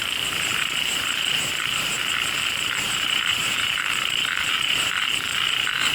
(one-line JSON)
{"title": "茅埔坑溼地公園, 桃米里, Taiwan - Frogs chirping", "date": "2015-08-11 19:41:00", "description": "Frogs chirping, Wetland\nZoom H2n MS+XY", "latitude": "23.94", "longitude": "120.94", "altitude": "470", "timezone": "Asia/Taipei"}